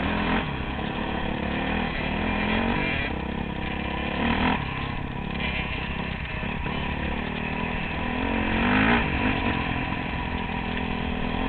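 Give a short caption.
Dirt bike engine heard from on the bike as it is ridden along a trail, its pitch rising and falling with the throttle and gear changes.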